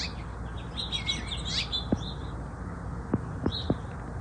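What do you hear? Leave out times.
Small birds chirping and calling again and again over a steady low background rumble, with a few sharp clicks scattered through.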